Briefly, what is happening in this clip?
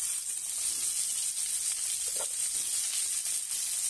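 Cauliflower florets going into hot oil in a kadai and sizzling as they start to fry.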